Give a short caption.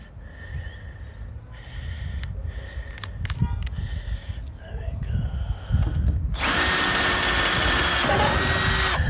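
Cordless 18-volt drill boring a rivet hole into a trailer's rear panel.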